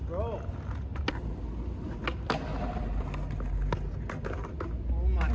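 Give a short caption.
Skateboard on a concrete ledge and asphalt during repeated trick attempts: many sharp clacks of the board popping, landing and striking the ledge, with the wheels rolling on rough asphalt in between.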